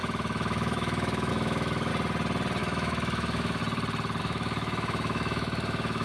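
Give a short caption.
Motorized outrigger boat's engine running steadily under way, a loud, even, fast-pulsing chug.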